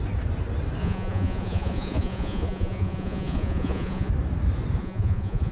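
Outdoor ambience while walking: footsteps, a few faint bird chirps and a steady low rumble.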